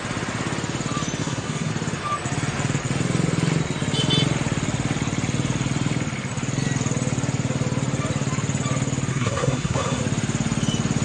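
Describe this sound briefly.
Busy road traffic: the engines of cars and motorcycles running in a steady mix.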